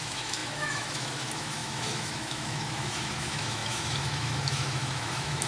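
Gram-flour pakoras deep-frying in hot oil: a steady sizzling hiss with small scattered crackles, over a low steady hum.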